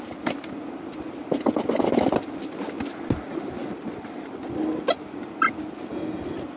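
Bambu Lab H2-series 3D printer with a steady hum, scattered sharp clicks, a clattering cluster of knocks about one and a half seconds in and a short run of ticks near the end.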